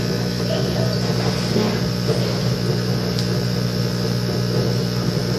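Steady low electrical hum of running aquarium equipment.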